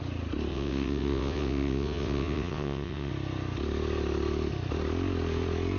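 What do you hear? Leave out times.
Dirt bike engine racing off-road, its revs climbing and dropping again and again as the rider accelerates and backs off.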